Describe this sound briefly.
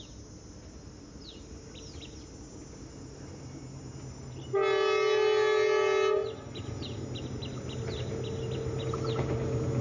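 Insects droning and birds chirping.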